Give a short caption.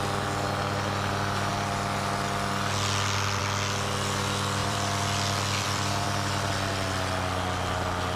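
Paramotor engine driving its repaired carbon-fiber propeller in flight, running steadily.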